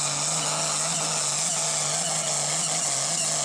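Diesel engine of a modified farm pulling tractor running flat out under heavy load as it drags a weight-transfer sled, a loud, steady drone whose pitch wavers slightly.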